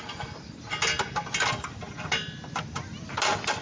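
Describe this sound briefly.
Scattered light metal clicks and knocks from handling the stopped Wood-Mizer band sawmill's blade and band-wheel housing.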